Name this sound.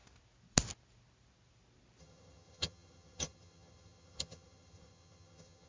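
plastic clicks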